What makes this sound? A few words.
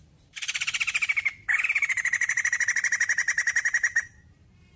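laughingthrush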